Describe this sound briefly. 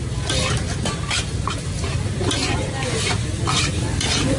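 Metal spatula scraping and knocking against a large metal wok as shrimp fried rice is stir-fried, with many sharp scrapes and clinks over the sizzle of the frying rice.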